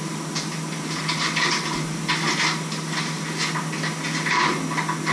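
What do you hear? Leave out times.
Scattered light clinks and knocks of kitchen utensils against a metal bowl and the counter during food preparation.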